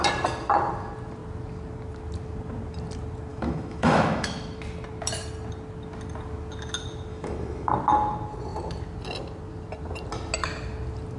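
Metal spoons clinking and scraping against ceramic bowls and plates while eating: scattered sharp clinks with a short ring, the loudest about four seconds in, over a faint steady hum.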